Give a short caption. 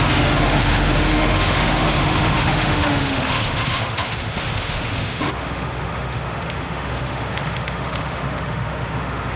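New Holland T4.100 tractor's diesel engine pulling a five-shank chisel plow, with crackling from the shanks tearing through soil and corn stalks.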